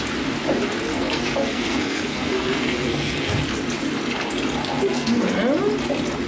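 Crab-cooking stock poured in a steady stream from a saucepan into a wok of simmering liquid, a continuous splashing trickle.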